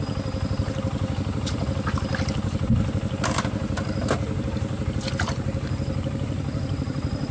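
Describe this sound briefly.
A walk-behind tractor's small single-cylinder engine idling steadily, with a few sharp metallic clinks of tools on the engine.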